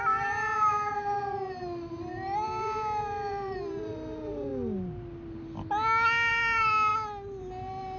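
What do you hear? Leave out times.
Two cats yowling at each other in a face-off before a fight: long, wavering caterwauls that rise and fall in pitch and overlap.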